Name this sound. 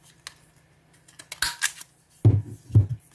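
scissors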